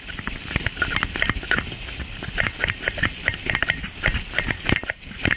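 Dog sled running over a snowy trail: irregular sharp clicks and creaks, several a second, from the sled frame and runners as they jolt over the snow.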